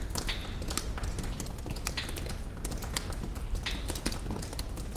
Inside one of the caves created by miners of the gray stone.